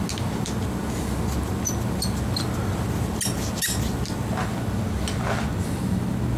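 Small clicks and light squeaks from hand work on bicycle parts over a steady low hum, with two sharper clicks close together a little before the middle.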